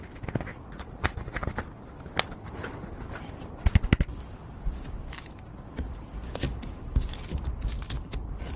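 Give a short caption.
Pressed eyeshadow being crumbled and scraped in its palette pan with a plastic stick, with sharp clicks and scrapes.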